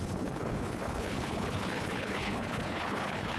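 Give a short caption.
DJI Phantom 2 quadcopter's motors and propellers buzzing steadily, close to the camera on board, their pitch wavering up and down as the drone manoeuvres.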